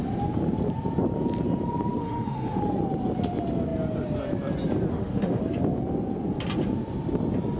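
An emergency vehicle siren in a slow wail: one long rise and fall in pitch, then it starts to rise again near the end. Underneath is a loud, steady outdoor rush of noise.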